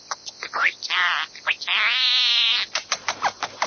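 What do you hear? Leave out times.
Scaly-breasted munia singing: a quick run of short clicking notes.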